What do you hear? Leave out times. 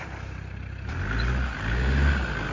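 Land Rover Discovery 2 engine as the vehicle creeps through a shallow stream crossing on a forest track, its pitch shifting as it is driven.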